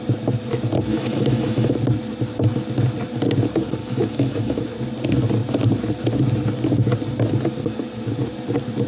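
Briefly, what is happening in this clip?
Plastic LEGO-compatible bricks clicking and tapping as plates and tiles are pressed onto the studs of a baseplate: many small, irregular clicks in quick succession. A steady low hum runs underneath.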